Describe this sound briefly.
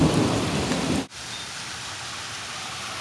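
Heavy rain falling on a flooded street.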